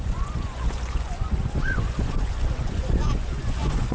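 Heavy wind buffeting the microphone as a loud, steady low rumble, over small lake waves lapping at the shore. Faint distant voices call out now and then.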